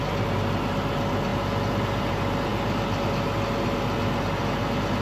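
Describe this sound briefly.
Tow truck's engine idling steadily, a constant heavy running sound with a faint steady whine.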